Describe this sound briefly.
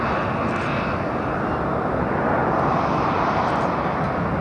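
Airliner engines.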